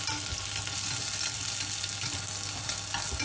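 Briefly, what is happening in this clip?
Small pieces of food frying in oil in a stainless steel pot, a steady sizzle that slowly dies down.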